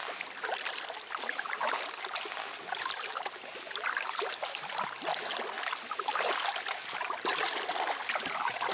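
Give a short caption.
Kayak paddling on calm water.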